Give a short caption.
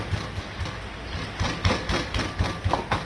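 Stone mortar and pestle pounding garlic, coriander root and white peppercorns into a paste.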